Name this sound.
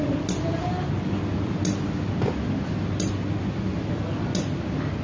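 relay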